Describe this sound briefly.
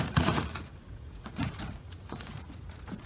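Rustling and light rattling as a pet rabbit moves about its wire cage.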